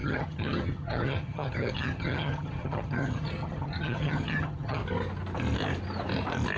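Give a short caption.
A group of domestic pigs grunting and feeding at a trough, with irregular short grunts and snuffles.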